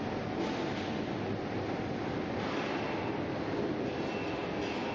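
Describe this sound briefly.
Potato processing line machinery running: the steady mechanical noise of a brush-roller potato washing and peeling machine and its belt conveyors.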